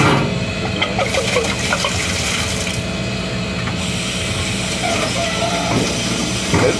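Water running into a stainless-steel sink as a metal hookah stem is rinsed and scrubbed, with clanks of metal against the sink, the loudest right at the start and another near the end.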